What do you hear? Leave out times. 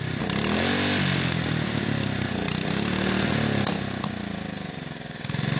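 Tuned-up Honda GX120 single-cylinder four-stroke engine running and being revved up and down by hand at the throttle, several rises and falls in pitch.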